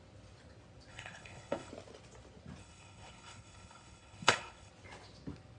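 A few light knocks and rustles of objects being handled or moved, with one sharp, louder knock a little past the middle.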